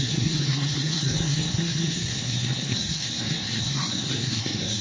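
Steady outdoor background noise: a low hum under a constant high hiss, with no distinct events.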